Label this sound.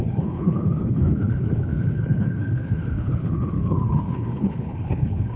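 thunder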